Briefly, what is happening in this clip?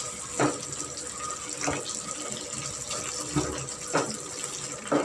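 A spatula stirs prawns and ground masala in a frying pan: several light, irregular clicks of the spatula against the pan over a faint, steady sizzle of the frying gravy.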